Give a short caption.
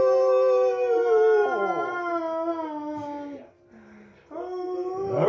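A dog howling with its muzzle raised while a person howls along with it, two voices holding long wavering notes together.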